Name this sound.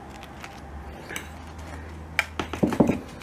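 cutlery on plate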